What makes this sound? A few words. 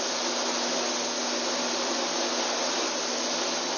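spray gun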